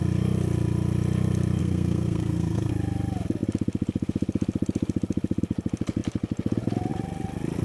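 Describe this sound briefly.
Sinnis Blade trail bike's engine running steadily as it is ridden along a dirt lane.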